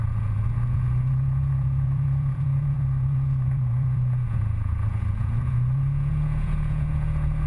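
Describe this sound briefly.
Polaris Ranger side-by-side UTV engine running steadily under way. Its pitch dips briefly and climbs back several times as the throttle is eased and reapplied.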